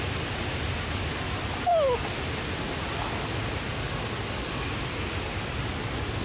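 A young macaque gives a single short call about two seconds in, sliding down in pitch. Behind it is a steady forest background hiss with faint, short, high chirps recurring throughout.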